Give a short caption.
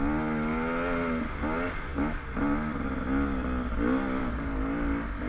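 Dirt bike engine revving hard, its pitch climbing and dropping again and again as the rider works through the gears on a sandy uphill trail, with the odd knock from the bike over the rough ground.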